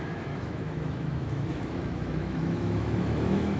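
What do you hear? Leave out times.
Street traffic with engines running.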